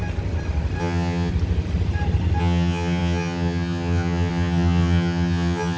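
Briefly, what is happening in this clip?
Steady low rumble of a motor vehicle on the move.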